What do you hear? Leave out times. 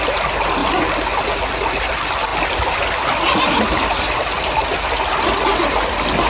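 Shallow creek water trickling over rocks, a steady gentle rush.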